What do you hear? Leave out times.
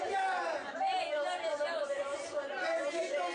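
A woman praying aloud into a microphone, her voice running on without pause, with other voices under it.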